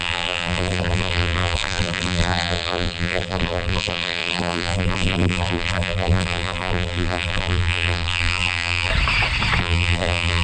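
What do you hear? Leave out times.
Wind buffeting the microphone and water slapping against a small fishing boat's hull, with a few sharp clicks from the rod, reel or tackle.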